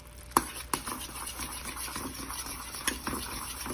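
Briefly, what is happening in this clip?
Sugar syrup boiling in a metal pan, bubbling, while a spoon stirs it, with scattered sharp clicks of the spoon against the pan.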